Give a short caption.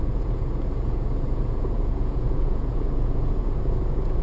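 Car driving at a steady speed on a paved road, heard from inside the cabin: a steady low rumble of engine and tyre noise.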